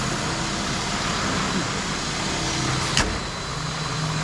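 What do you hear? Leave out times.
2021 Ram 2500 pickup's engine running steadily at idle with the hood open.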